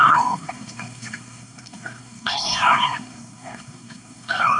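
Newborn kittens mewing: three short, faint mews, one right at the start, one around the middle and one near the end.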